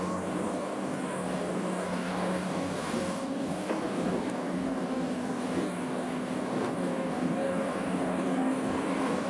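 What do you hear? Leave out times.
Komatsu PC200 hydraulic excavator's diesel engine running steadily as the machine digs and tracks, with a handful of short sharp clanks from the working machine scattered through.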